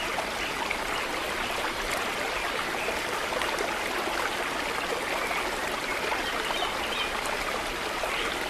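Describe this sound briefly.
Steady rushing noise like running water, with faint small crackles scattered through it.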